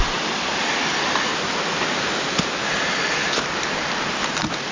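Steady rushing of a mountain stream, with a few sharp knocks from footsteps on the rocky path. The loudest knock comes about two-thirds of the way through.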